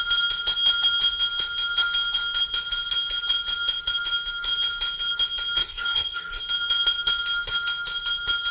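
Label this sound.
bell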